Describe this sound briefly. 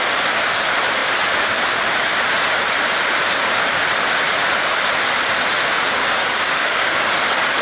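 Heavy rain falling steadily on leafy trees, an even hiss that holds at one level throughout.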